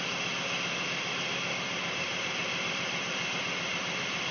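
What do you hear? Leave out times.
2005 Jeep Liberty's 3.7-litre V6 idling steadily with the hood open. It is running rough with a multiple-cylinder misfire on cylinders 4 and 6, whose ignition coils have shorted secondary windings.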